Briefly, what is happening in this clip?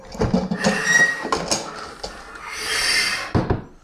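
Inner unit of an OASE Bitron C UV clarifier, the quartz glass sleeve with its spiral wiper, being slid out of its black plastic housing: plastic scraping and knocking.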